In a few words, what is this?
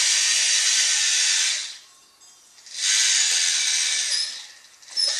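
RC bulldozer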